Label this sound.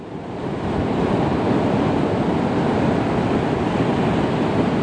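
ocean surf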